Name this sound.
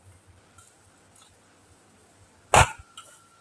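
kitchen handling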